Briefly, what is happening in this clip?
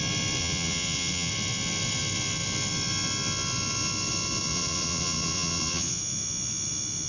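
A small liquid-circulation pump runs with a steady low rumble as water and bubbles churn through the tank.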